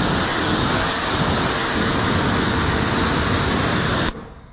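Kärcher pressure washer spraying a jet of water, a steady loud hiss that stops suddenly about three and a half seconds in.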